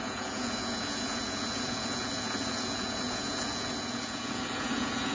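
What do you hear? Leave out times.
Mini lathe running while cutting brass, a steady motor hum under the noise of the cut.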